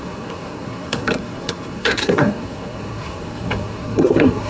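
Knocks and clatter of a 12-volt oil extractor pump being picked up and lifted off the engine cover by hand, in three short bursts, the loudest near the end.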